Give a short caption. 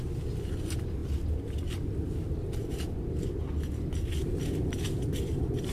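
Scratchy rustling and scraping of soil and plant litter as cloth strips are pushed by hand into a vole tunnel in the ground: many short irregular scrapes and clicks over a steady low rumble.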